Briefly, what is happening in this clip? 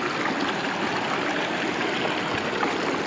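Shallow, fast-flowing stream rushing steadily over stones, heard up close while wading through it.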